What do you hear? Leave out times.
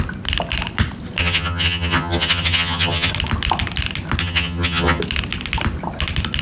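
Continuous fast typing on a Neo80 mechanical keyboard built without foam: Gateron White switches on a POM plate, with NeoStab stabilisers and KKB YunHai keycaps, giving a dense run of keystrokes with a couple of brief pauses.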